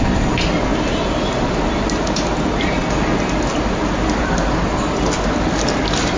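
Scattered light clicks and crackles of a clear plastic bottle being handled and tipped over raw chicken in a plastic bowl, over a steady low background noise.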